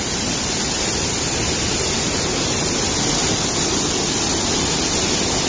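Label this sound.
waterfall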